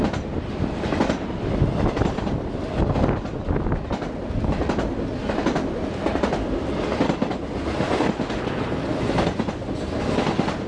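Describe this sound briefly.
Long freight train rolling past at moderate speed: the cars' steel wheels clack over the rail joints in a steady run of clicks over a continuous rumble.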